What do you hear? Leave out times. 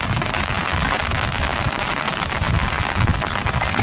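Hands and rubber boots working in shallow muddy water, with splashing, sloshing and squelching and many small sharp splashes.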